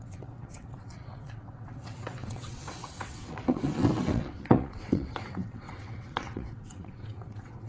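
Pomeranian puppy eating from a glass dish: quiet chewing and lapping with many small clicks of teeth and tongue against the glass. About three and a half seconds in comes a louder stretch of scraping and a few sharp knocks as the glass dish is held and shifted on the wooden table.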